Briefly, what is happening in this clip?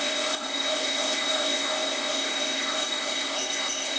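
CNC machining centre milling an aluminium cylinder head: a steady, fairly quiet spindle hum with a constant higher tone and faint ticking.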